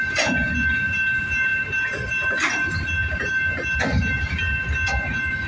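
Long freight train rolling past: a steady low rumble with wheels clacking now and then over rail joints, and a steady high-pitched tone over it.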